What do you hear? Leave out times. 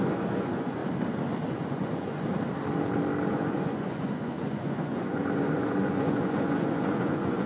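Motorcycle engine running at road speed under steady wind rush, heard from the rider's helmet camera.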